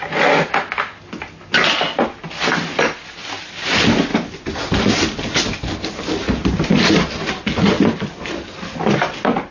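Irregular knocks, scrapes and rustles of unpacking: the hard plastic body of a Hoover Whirlwind cylinder vacuum cleaner being handled and set down on a table, with its cardboard box and plastic wrapping being moved.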